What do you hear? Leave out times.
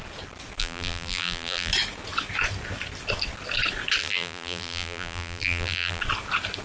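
A person eating instant cup noodles with chopsticks: faint chewing and slurping with many small, irregular clicks and crackles.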